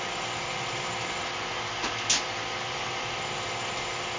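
Hardinge automatic turret lathe running steadily, drilling a tap-drill-size hole in hex bar stock: a steady machine hum. Two sharp clicks come just after two seconds in, the second the loudest sound.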